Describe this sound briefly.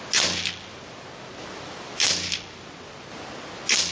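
Benjamin Marauder .25-calibre pre-charged pneumatic air rifle firing a group of pellets, heard from beside the target at 50 yards.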